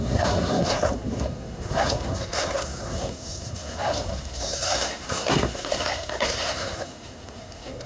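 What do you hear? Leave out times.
A hand-spun turntable carrying a painted canvas.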